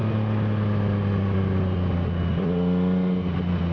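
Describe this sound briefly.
Yamaha Tracer 900's three-cylinder engine, breathing through an Akrapovic full titanium exhaust, revving up through a long pull.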